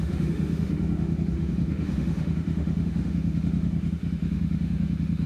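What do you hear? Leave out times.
Royal Enfield Continental GT 650's 648 cc parallel-twin engine idling steadily through an SC-Project slip-on muffler.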